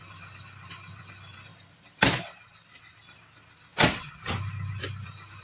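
Oil palm fruit bunches being speared with a spike pole and pitched up into a truck bed: two loud sharp thuds about one and a half and three and a half seconds in, with lighter knocks and a short rumble just after the second.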